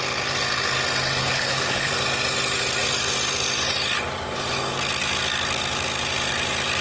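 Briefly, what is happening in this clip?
DeWalt scroll saw running and cutting wood with a fine Olson Mach Speed No. 3 blade, a steady motor hum under the rasp of the reciprocating blade.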